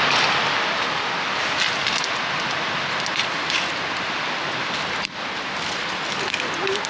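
Steady rush of river water with a campfire crackling, and scattered sharp pops and knocks as the burning wood is prodded with a long stick.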